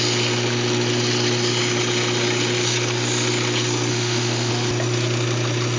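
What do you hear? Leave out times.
Wood lathe running at reduced speed with a steady hum, while sandpaper held against the spinning cocobolo duck call hisses in spells that come and go.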